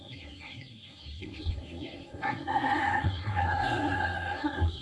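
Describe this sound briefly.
Chickens.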